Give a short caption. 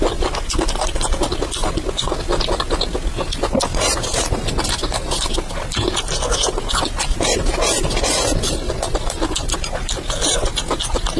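Close-up chewing of crisp bamboo shoots with rice and greens: many short, sharp, irregular crunches and mouth sounds.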